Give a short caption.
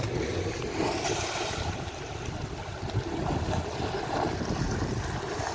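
Steady wash of rushing river water flowing over rocks and a small spill.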